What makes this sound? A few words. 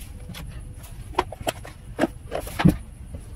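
taps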